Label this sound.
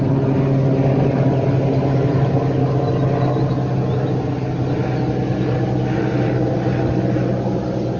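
engine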